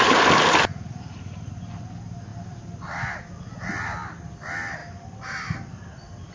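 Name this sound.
water, birds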